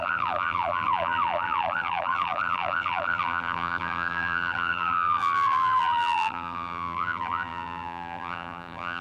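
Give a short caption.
Several emergency-vehicle sirens overlapping as the vehicles arrive, mixing a slow rising-and-falling wail with a rapid yelp.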